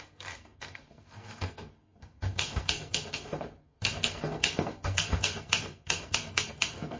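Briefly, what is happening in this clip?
Olympia SM3 manual portable typewriter: a few clicks from the platen knob as the paper is wound in.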